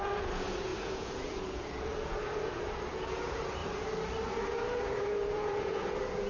Jacksons Ln, Scarborough, UK - Gold Cup 2020 ...
Gold Cup 2020 ... 600 odds then 600 evens practice ... Memorial Out ... dpa 4060s to Zoom H5 ...